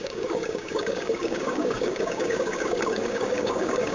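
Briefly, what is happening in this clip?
Scuba diver breathing through a regulator underwater.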